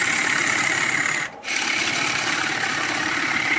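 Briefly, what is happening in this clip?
Lathe turning tool cutting a spinning wood blank: a scraping hiss of shavings being peeled off, which stops and starts many times as the tool lifts away and comes back.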